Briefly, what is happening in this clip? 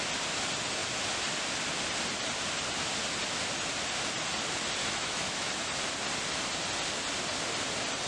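Large waterfall plunging over a cliff.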